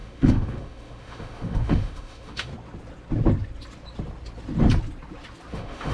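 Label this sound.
waves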